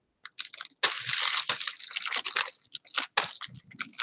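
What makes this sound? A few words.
plastic bag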